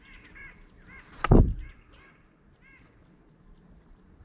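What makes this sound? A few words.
blue jay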